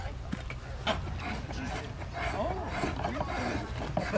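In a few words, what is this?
hatchet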